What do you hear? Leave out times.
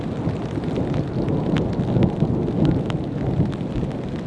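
Light rain ticking on a tarp overhead, many small sharp drop hits over a steady low rumble.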